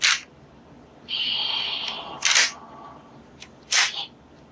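Plastic clicks from a Kamen Rider Ryuki Dragvisor Zwei toy gun being handled: three short sharp clicks. A little over a second in, a steady high sound lasts about a second.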